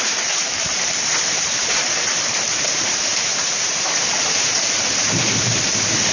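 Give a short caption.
Dense sleet falling, a steady hiss of ice pellets striking the ground and surfaces.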